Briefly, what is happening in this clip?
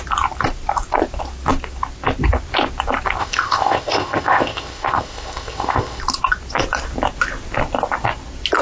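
Close-miked chewing of chewy cream-filled rice cake, a continuous run of many short, irregular mouth clicks and smacks.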